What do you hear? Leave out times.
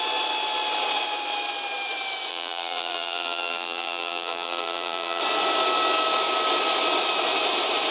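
Small homemade jet engine running on a test stand, a loud steady whine over a rushing hiss.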